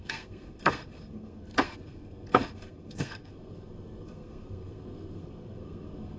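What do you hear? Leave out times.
Kitchen knife slicing red chili on a wooden cutting board.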